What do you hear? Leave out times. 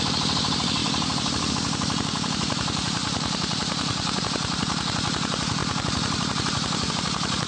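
Homemade engine-driven table circular saw: the engine runs steadily throughout while the blade rips through johar timber.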